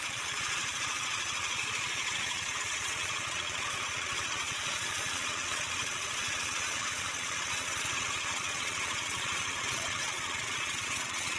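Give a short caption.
Passenger boat's motor running steadily.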